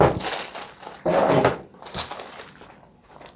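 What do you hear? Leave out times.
Clear plastic shrink wrap crinkling and crackling as it is peeled off a cardboard box and crumpled, irregular.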